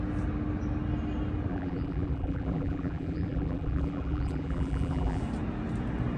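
Steady outdoor background rumble with a constant low hum running through it and a few faint, short high chirps.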